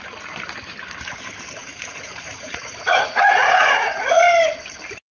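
A rooster crowing once, about two and a half seconds in, over a faint trickle of water.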